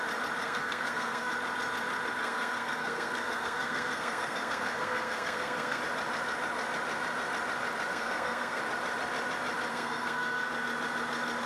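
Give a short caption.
Heavy-duty all-geared vertical milling machine running steadily while milling steel, with a constant whine over the dense noise of the cut.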